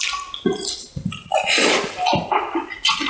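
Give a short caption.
Close-miked wet chewing and lip-smacking of people eating smoked pork ribs with their hands, in short irregular bursts.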